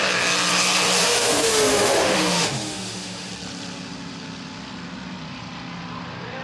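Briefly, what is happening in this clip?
Two gasser drag cars launching side by side and racing down the strip, their engines revving up through the gears.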